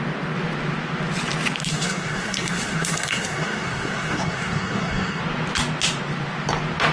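Sharp clicks and taps from about one and a half seconds in, with a group of four near the end: plastic markers and their caps being handled and set down on a stone countertop, over a steady low room hum.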